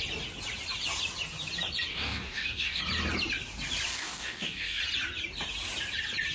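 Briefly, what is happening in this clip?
A flock of young chickens peeping and cheeping continuously in many short, high chirps, with a shovel scraping over the straw-covered floor now and then.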